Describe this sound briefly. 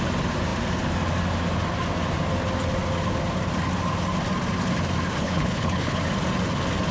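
Kubota DC-105X combine harvester running steadily while harvesting: a constant diesel engine hum mixed with the even whir of its cutting and threshing machinery.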